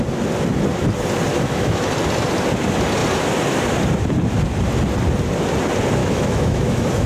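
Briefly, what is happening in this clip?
Strong wind buffeting the microphone over the steady rush of heavy seas and the wash along a tall sailing ship's hull as it runs before a gale.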